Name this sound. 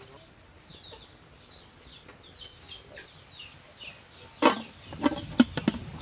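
pot lid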